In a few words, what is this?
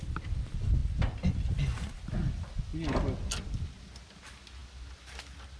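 hand tools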